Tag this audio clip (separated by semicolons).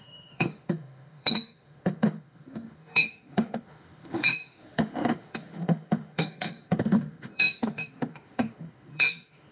crystal; glass; glasses; kitchen